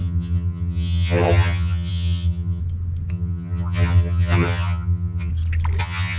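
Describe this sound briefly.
Creek water splashing and trickling as a hooked smallmouth bass thrashes on the line, with irregular light clicking from the fishing reel.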